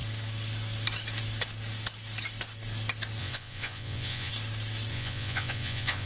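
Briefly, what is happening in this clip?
Diced duck meat and vegetables sizzling in a steel wok, with a metal spatula scraping and clacking against the wok in a few short bouts of stirring.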